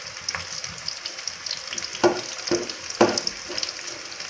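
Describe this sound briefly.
Sliced onions and green chillies sizzling in hot oil in a metal pan, with a steady hiss. A wooden spatula stirs them, knocking and scraping against the pan several times.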